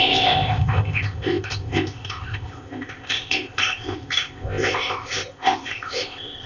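Close-up eating sounds of people eating rice and chicken curry by hand: wet chewing and lip-smacking clicks, with fingers squishing rice on the plates. A brief high whine sounds right at the start.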